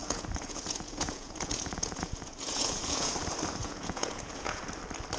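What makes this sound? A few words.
bicycle tyres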